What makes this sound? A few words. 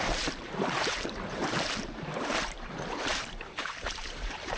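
footsteps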